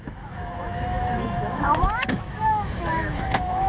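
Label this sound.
airplane cabin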